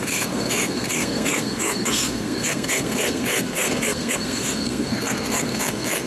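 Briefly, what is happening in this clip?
Drawing strokes on paper.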